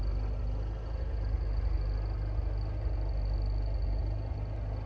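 Vehicle engine running, a steady low rumble heard from inside the cabin.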